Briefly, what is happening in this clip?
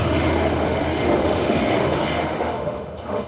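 VIA Rail passenger cars, hauled by an F40PH locomotive, rushing past with wheels clattering on the rails.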